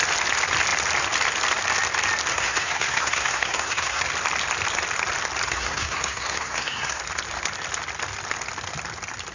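Crowd applauding steadily, tapering off near the end.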